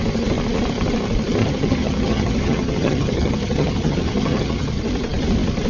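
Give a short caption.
Domestic sewing machine running steadily, stitching through layered fabric, with a steady hum under the needle noise.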